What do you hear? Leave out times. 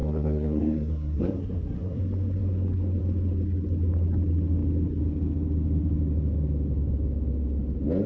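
Nissan S14's engine heard from inside the cabin while driving, with a deep steady drone.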